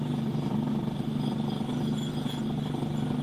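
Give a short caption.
Bench grinder running with a steel plaque held against its spinning wheel to brighten the freshly hot-stamped metal: a steady motor hum under a dense rushing hiss of the wheel on steel. The hiss breaks off briefly several times while the motor hum runs on.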